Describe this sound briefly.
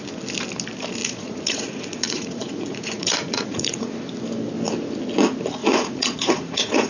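A person biting and chewing fried chicken on the bone, a steady stream of sharp crunches and clicks from the mouth, with one fuller, deeper bite a little past the two-thirds mark.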